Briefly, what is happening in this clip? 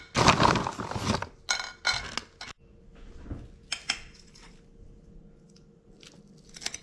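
Plastic cracker bag rustling and crinkling as crackers are taken out and laid on a dinner plate, with scattered clinks of crackers and cutlery against the plate.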